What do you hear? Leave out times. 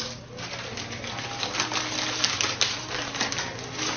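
Plastic bag crinkling and rustling as it is handled, in irregular crackles, over a low steady hum.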